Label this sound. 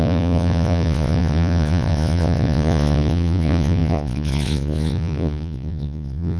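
motorcycle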